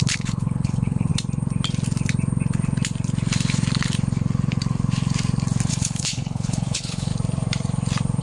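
Irregular crackling and snapping as a dead, dry branch stub and bark are broken away by hand from the base of a jackfruit tree, over a steady low hum.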